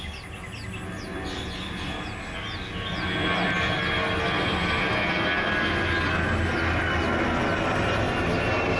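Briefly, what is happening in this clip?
A passing engine.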